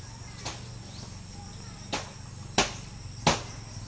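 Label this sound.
chopping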